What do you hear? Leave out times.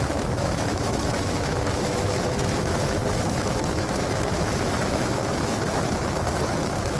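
A vehicle engine running steadily under loud rushing noise, its hum drifting slowly in pitch.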